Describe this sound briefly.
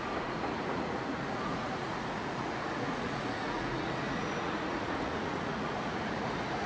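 Yui Rail 1000-series monorail train pulling into an elevated station, with a steady running rumble and thin, high inverter (VVVF) whine tones.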